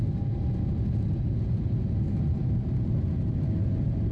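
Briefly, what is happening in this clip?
Boeing 777-300ER's GE90 turbofans at takeoff thrust, heard inside the cabin during the takeoff roll and liftoff.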